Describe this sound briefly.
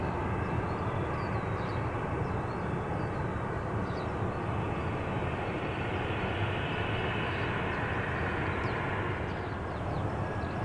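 Boeing 737-700's CFM56-7B jet engines running as the airliner rolls out and taxis after landing: a steady jet rumble with a whine.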